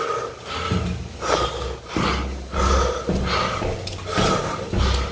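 A man breathing hard and fast, about two breaths a second, out of breath from climbing many flights of stairs.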